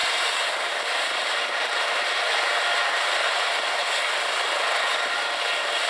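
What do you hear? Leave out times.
Eurocopter EC135 air-ambulance helicopter running on the ground with its rotors turning: a steady, loud turbine whine and rotor noise that holds even throughout.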